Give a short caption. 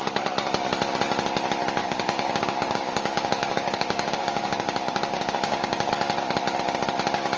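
McCulloch CP125 single-cylinder two-stroke chainsaw engine idling steadily on its own, with no bar or chain fitted. It holds speed now that its clogged carburettor idle circuit has been cleaned.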